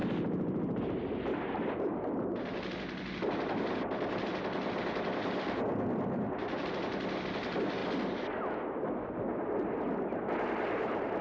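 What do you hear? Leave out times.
Dense, unbroken battle gunfire: machine-gun bursts and single shots running together throughout.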